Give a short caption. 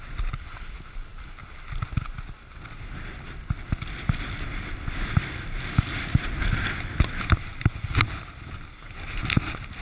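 Skis sliding and scraping through snow on a fast downhill run, a steady rushing noise with many sharp knocks and clicks.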